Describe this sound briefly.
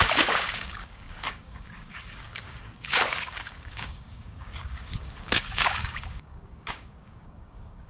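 Spade work backfilling a water-filled trench.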